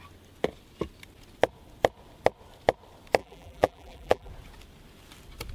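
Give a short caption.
Short, light chops of a hand-forged axe held close to the head, splitting thin wood against a log.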